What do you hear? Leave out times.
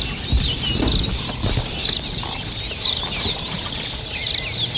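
Many birds chirping and calling at once, a dense steady chorus.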